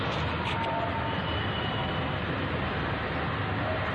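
Steady background noise with no distinct events, and a few faint, short high tones about a second in and in the middle.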